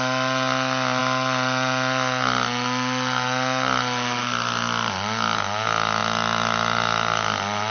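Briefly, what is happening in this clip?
BFS 40 petrol brushcutter engine (1 hp) revving at high speed as the line head cuts grass.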